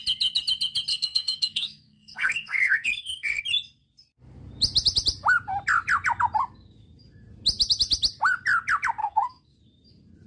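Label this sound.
songbird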